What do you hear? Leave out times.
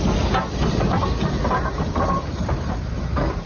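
BR Standard Class 2MT 2-6-0 steam locomotive No. 78018 comes in with its train, growing louder as it nears, and its wheels click over the rail joints as it passes close.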